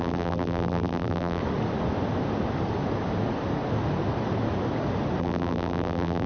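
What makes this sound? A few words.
river rapids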